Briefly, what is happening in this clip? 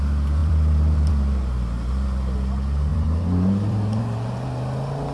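Land Rover Defender pickup's engine pulling hard under load as it drives through a muddy gully, loud and steady.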